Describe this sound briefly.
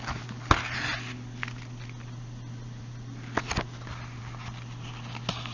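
Needle and thread being pulled through holes in cardstock while the card is handled: scattered rustles, scrapes and a few sharp clicks.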